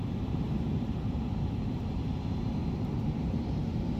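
Steady low rumble of road and engine noise inside a truck's cab at highway speed.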